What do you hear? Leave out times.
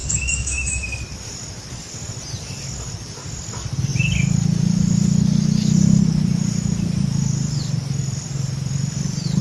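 Outdoor ambience: insects chirping in a steady, evenly repeating high rhythm, with a few short bird calls.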